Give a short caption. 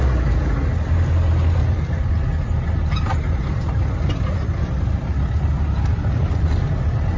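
A 4×4 jeep's engine runs steadily under load, heard from inside the cab as it drives along a rough dirt track.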